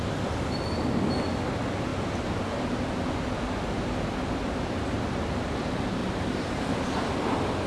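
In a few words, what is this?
room noise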